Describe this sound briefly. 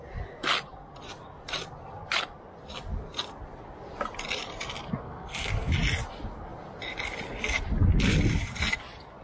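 Steel brick jointer scraping along fresh mortar joints in a brick wall: a run of short, irregular strokes as the joints are tooled to finish the pointing.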